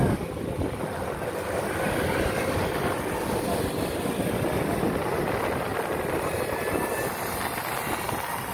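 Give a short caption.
City street traffic heard from an electric scooter.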